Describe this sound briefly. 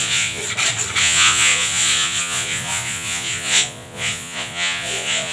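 Rapid rasping strokes of scrubbing on the outer surfaces of upturned cement plant pots, several people at once.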